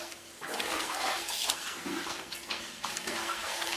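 Hands scooping wet Gouda curds in the vat and packing them into a cheese mould, making irregular wet splashes and squelches of curd and whey.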